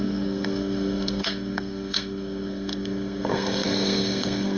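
A tiny Torx screwdriver working the very tight case screws of a Garmin GPS, giving two sharp clicks about a second and a half and two seconds in and a few fainter ticks, over a steady electrical hum. A soft hiss comes in near the end.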